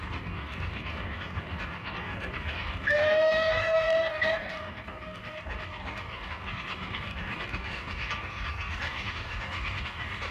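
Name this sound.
steam train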